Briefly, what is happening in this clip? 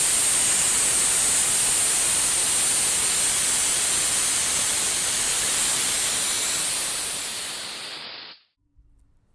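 Compressed air jetting from a hand-held nozzle onto a bare steel motorcycle frame.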